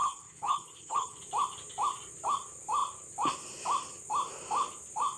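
White-breasted waterhen calling, one short rising-then-falling note repeated over and over at about two a second, over a steady high hiss.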